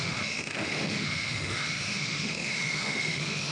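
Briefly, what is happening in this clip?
Boat engine running steadily, with a constant hum and hiss.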